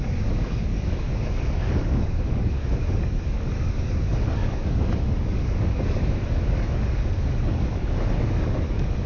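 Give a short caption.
Wind rushing over an action-camera microphone as a mountain bike descends a grassy hill trail at speed, a steady deep buffeting with the bike's rattle over the rough ground beneath it.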